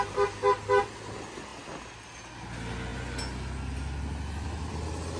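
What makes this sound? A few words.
truck engine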